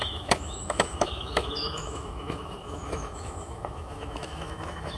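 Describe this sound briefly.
RC rock crawler clambering over rock: its tyres, wheels and chassis knocking, tapping and scraping on the stone.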